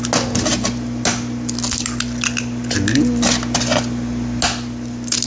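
Eggs being cracked against the rim of a plastic mixing bowl: sharp cracks and taps of shell at irregular moments as they are broken open and dropped into the bowl, over a steady low hum.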